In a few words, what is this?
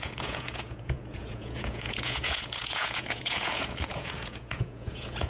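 card pack wrapper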